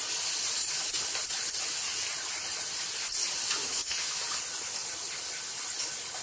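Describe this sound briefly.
Kuttu (buckwheat-flour) puris frying in hot ghee in a kadhai: a steady sizzling hiss, with a few sharp clicks and crackles scattered through it.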